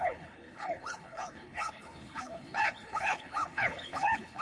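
A dog barking repeatedly in short, high yips. The barks grow louder and come faster from about halfway in, around three a second.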